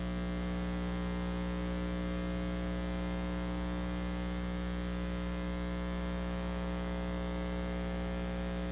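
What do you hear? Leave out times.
Steady electrical mains hum with a buzz of many overtones, unchanging throughout.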